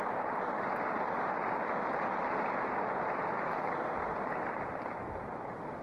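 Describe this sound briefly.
Audience applauding.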